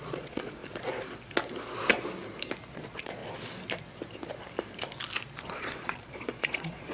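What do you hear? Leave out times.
A person chewing close to the microphone.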